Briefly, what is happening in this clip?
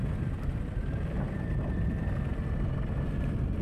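Outboard motor on a small fibre fishing boat running steadily under way, a low rumble with a thin steady whine above it, mixed with wind and water rushing past.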